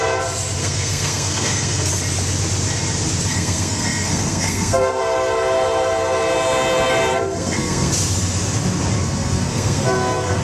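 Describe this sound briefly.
CSX diesel freight locomotive's air horn sounding five chord blasts, two short and three longer.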